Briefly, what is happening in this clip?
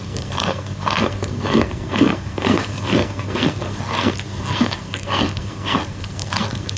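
Someone chewing chunks of hard-packed starch.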